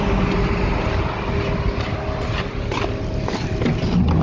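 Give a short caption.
ÖBB class 5047 diesel railcar's engine running steadily while the railcar stands at the platform.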